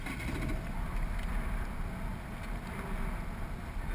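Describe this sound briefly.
Jet ski running across open water: a steady, muffled low rumble of engine, water and wind.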